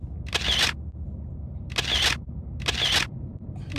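Small finger-pump spray bottle sprayed four times, each a short hiss of mist starting with a sharp click, about a second apart.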